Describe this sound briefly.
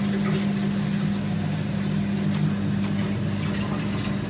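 Miele G 4203 SC dishwasher running mid-cycle: a steady low pump hum with water spraying and splashing inside the tub.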